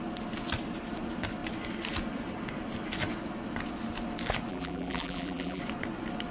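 Card and paper being handled: scattered light clicks, ticks and rustles as fingers pick at a die-cut card piece backed with foam adhesive squares, over a faint steady hum.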